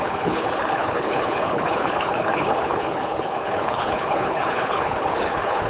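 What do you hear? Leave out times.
Electric fat bike riding fast on a decomposed-granite dirt trail: a steady rolling noise from the tyres on grit, with a faint steady whine from the drive.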